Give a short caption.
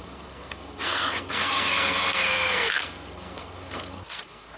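Cordless drill driving screws into wooden poles.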